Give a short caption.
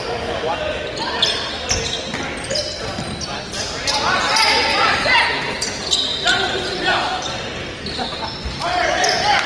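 A basketball bouncing on a hardwood gym floor during play, with players' voices calling out, echoing in a large gymnasium.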